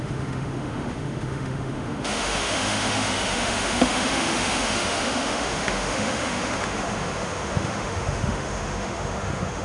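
A car engine running with a steady low hum. About one and a half seconds in, a louder, even rushing noise of the car on the move cuts in suddenly and continues, with a faint steady high whine in the second half.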